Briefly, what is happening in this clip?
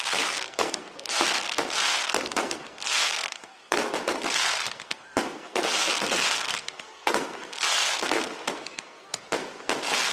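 Fireworks display: aerial shells bursting in quick succession.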